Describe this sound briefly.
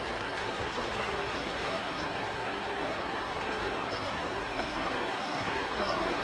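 CSX manifest freight train's covered hoppers and tank cars rolling past: a steady rumble of steel wheels on the rails with a continuous hum underneath.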